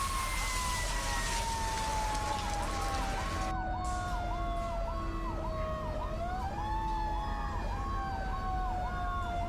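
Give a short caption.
Sirens sounding.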